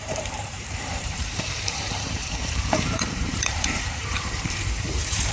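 Sliced shallots frying with chopped ginger, garlic and green chilli in hot coconut oil, a steady sizzle. Two sharp clicks come about three seconds in.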